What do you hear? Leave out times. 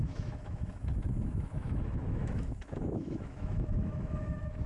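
Mountain bike rolling fast down a loose gravel trail: wind buffeting on the helmet camera and tyres crunching over stones, with a few sharp knocks.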